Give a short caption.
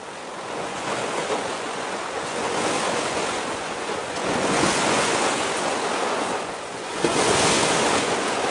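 Sea waves washing against a concrete tetrapod breakwater.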